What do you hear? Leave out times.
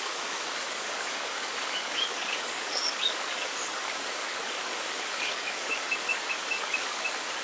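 Steady rush of a small woodland waterfall and stream, with birds chirping here and there in short runs of two or three notes.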